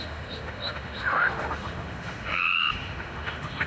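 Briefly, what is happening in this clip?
A frog calling.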